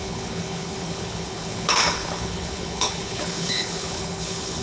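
Frying pan handled on an induction cooktop: a sharp metallic clank about two seconds in and a lighter knock a second later as the pan is lifted and tossed, over a steady hum.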